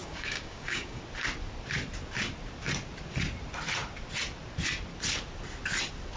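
A large wet paintbrush brushing paint onto the painting surface in short strokes, about two a second, beginning about half a second in.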